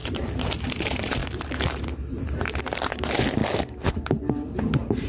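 Irregular crinkling and rustling with scattered clicks and knocks, densest in the middle.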